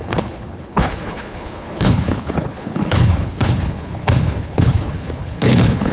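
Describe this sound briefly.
Daytime fireworks: aerial shells bursting overhead in a long irregular series of loud bangs, each trailing off in an echo.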